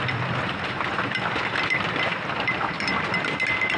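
Metal spoon stirring cornflour and water in a glass, clinking against the glass in irregular light taps over a steady background hiss.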